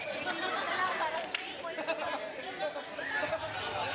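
Several people talking over one another in lively group chatter, with a couple of short sharp clicks.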